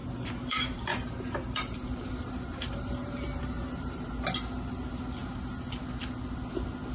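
Scattered light clinks of a spoon against dishes, a few sharp ones close together about half a second in, then single clinks now and then, over a steady low hum.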